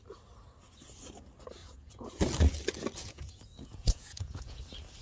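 Handling noise from a phone being held and shifted in the hand, with rubbing and scattered clicks. The loudest thuds come about two and a half seconds in, with one more sharp knock about four seconds in.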